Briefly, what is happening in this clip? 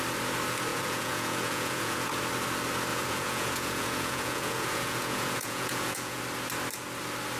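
Steady running of an electric shop fan, an even whooshing noise with a low hum. Late on, a quick run of small sharp clicks.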